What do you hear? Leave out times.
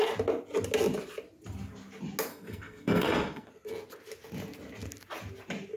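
Hands and a screwdriver working the rubber wiring boot and trim between an Audi A3 8P's tailgate and body: irregular clicks, knocks and rustling of rubber and plastic.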